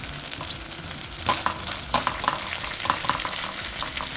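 Butter and minced sea urchin roe sizzling in a garlic cream sauce in a stainless steel pan, stirred with a spoon that scrapes and clicks against the pan at irregular moments.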